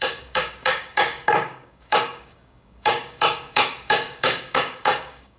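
Hammer blows on wood: about a dozen sharp strikes at roughly three a second, in two runs with a short pause in the middle, tapping wooden dowels into a pine bed-frame rail during flat-pack assembly.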